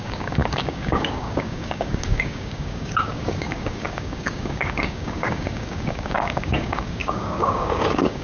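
Close-miked eating of a crepe cake with custard: soft chewing with many small wet mouth clicks and smacks, then a sip of tea from a mug about seven and a half seconds in.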